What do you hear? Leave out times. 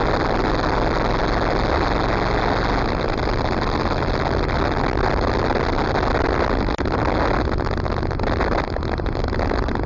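Motorcycle riding along a rough road: steady engine and road rumble mixed with wind rush on the microphone.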